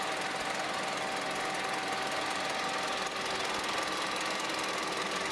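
35 mm cinema projector running with its lamphouse cooling fan on: a steady mechanical whir with a steady whine over it.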